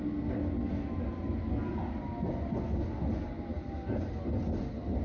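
London Underground Hammersmith & City line train running: a steady low rumble with a motor whine that slowly falls in pitch, and scattered clicks of the wheels over the rails.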